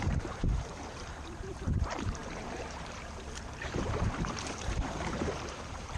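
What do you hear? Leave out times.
Kayak paddle strokes splashing in the water, with a few sharp low thuds from the paddle and hull.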